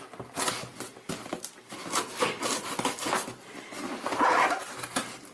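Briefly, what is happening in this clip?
Utility knife slicing through packing tape on a cardboard shipping box, with scattered scrapes, taps and rustles of the cardboard.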